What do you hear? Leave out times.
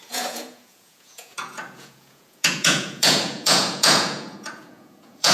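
Steel hammer blows on a chisel driven against a rusted timing collar on a swather auger shaft.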